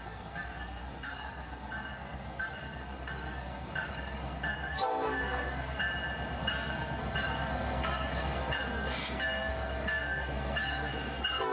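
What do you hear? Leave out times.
Norfolk Southern diesel freight locomotive approaching and sounding its multi-chime air horn in three blasts.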